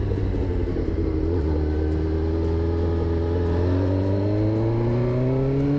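2004 Suzuki GSX-R600's inline-four engine running under way, its revs climbing steadily for several seconds and then dropping suddenly at the very end.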